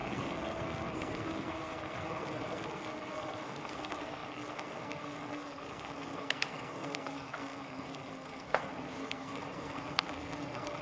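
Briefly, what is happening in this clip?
Bicycle tyres rolling on a paved trail: a steady hiss with a hum that drifts slightly in pitch, and a few sharp clicks and knocks.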